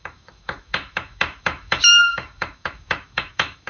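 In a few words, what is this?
stick tapping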